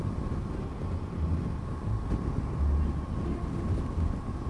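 Kawasaki Versys 650 motorcycle cruising at expressway speed, heard from a helmet-mounted microphone. Uneven wind buffeting and a deep rumble lie over the running engine, with a steady high hum throughout.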